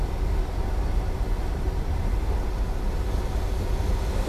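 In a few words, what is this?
car driving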